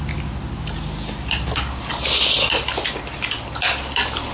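People chewing momos and eating with chopsticks, with scattered light clicks of the chopsticks against ceramic bowls and plates over a steady low hum.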